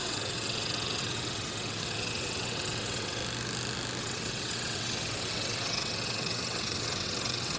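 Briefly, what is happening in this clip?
Electric pet hair clippers running with a steady buzz, low hum under a hiss, as they shave a cat's fur.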